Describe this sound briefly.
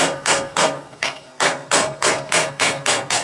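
Ball-pein hammer striking a steel punch held against the threaded ring of a Sturmey-Archer three-speed hub clamped in a vise.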